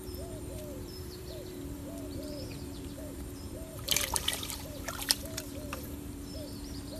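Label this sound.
fish handling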